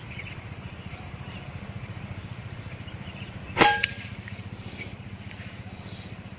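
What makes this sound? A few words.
air rifle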